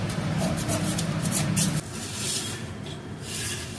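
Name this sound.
pencil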